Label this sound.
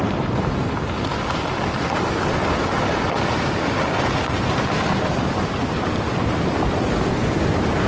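car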